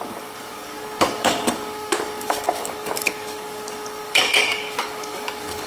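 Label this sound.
electrical connector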